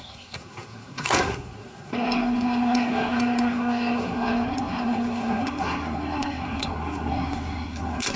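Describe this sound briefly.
Scattered metallic clicks and taps of a wrench on the radiator mounting bolts and of a loose bolt being handled.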